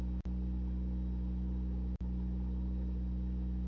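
Rally car engine running at a steady, unchanging speed, loud and constant in pitch. The sound cuts out abruptly for an instant twice.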